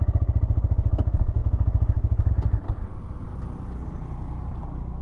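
TVS Raider 125's single-cylinder engine idling at a standstill with a rapid, even exhaust beat, which becomes quieter about three seconds in.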